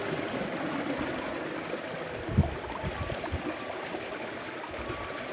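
Water running steadily along a shallow irrigation ditch in a rice paddy, with one dull thump a little under two and a half seconds in.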